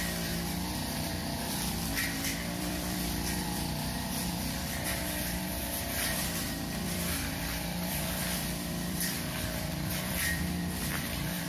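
Two-stroke '328' brush cutter engine running steadily at working speed while its 45 cm blade cuts grass, the pitch wavering slightly under load. About five sharp ticks come from the blade during the cutting.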